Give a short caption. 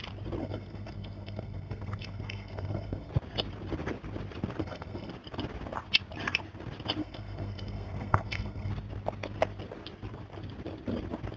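Close-miked chewing and biting of food eaten by hand, with many sharp mouth clicks and crunches.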